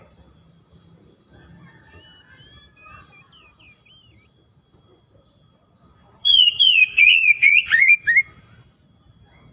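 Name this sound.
magpie-robin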